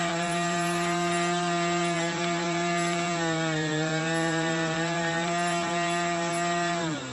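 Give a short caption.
Model aircraft glow engine on a Limbo Dancer funfly plane running up.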